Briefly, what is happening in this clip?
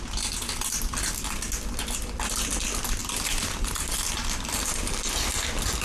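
Thin clear plastic bag crinkling continuously as hands open it and peel it back from a folded shirt, with sharper crackles now and then.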